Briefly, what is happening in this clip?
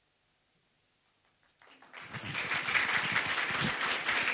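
A small audience applauding.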